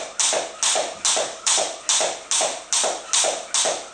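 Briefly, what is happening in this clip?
Jump rope skipping on a wooden floor.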